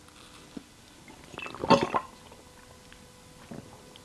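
A person gulping a drink from a large glass, with a loud burst of swallowing about halfway through and a few faint clicks around it.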